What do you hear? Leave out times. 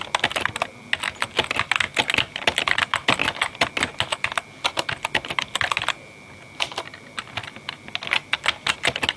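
Typing on a computer keyboard: fast runs of key clicks, broken by a few brief pauses.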